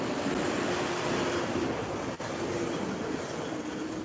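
Steady city background noise: a continuous rushing haze with a faint steady hum under it, typical of surrounding traffic and building ventilation. It drops out for a moment a little over halfway through.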